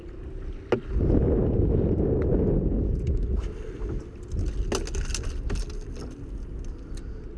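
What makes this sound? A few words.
wind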